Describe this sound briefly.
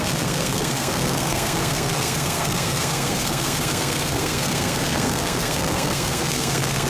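Wind buffeting the microphone, held out of the open window of the moving Lodaya passenger train, over the train's steady running rumble. Loud and unbroken throughout.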